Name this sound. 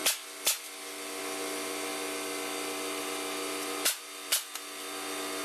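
nail gun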